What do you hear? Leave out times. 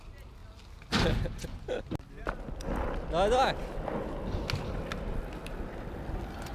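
Skatepark riding: wheels rolling with a rumble over rough asphalt, broken by many sharp knocks and clacks of boards and bikes landing and hitting the ground.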